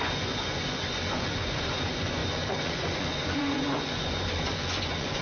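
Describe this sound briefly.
Cab of the steam locomotive S.P.L.CO. #28 under way: steady rumble and rattling clatter of the locomotive and its wheels on the rails.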